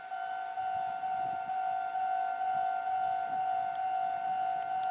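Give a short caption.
Japanese level-crossing warning bell ringing in a steady repeating pattern.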